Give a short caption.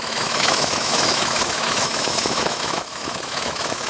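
English Electric Class 40 diesel locomotive, its 16-cylinder 16SVT engine running under power as the train pulls away, heard from an open carriage window with wind rush.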